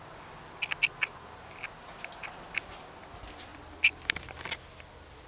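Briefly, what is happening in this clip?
Short, sharp squeaks and clicks in small clusters, about a dozen in all, from footsteps on the floor as someone walks through: shoe soles or floor squeaking underfoot. Between them there is only a steady faint hiss.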